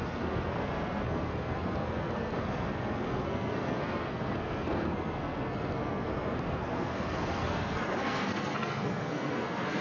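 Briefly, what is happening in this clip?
Steady rush of wind on the microphone mixed with the churn of sea water thrown up between two ships running close alongside at speed.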